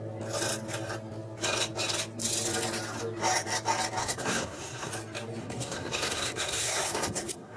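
The cut edge of a plywood panel being sanded by hand, in quick, irregular back-and-forth rubbing strokes.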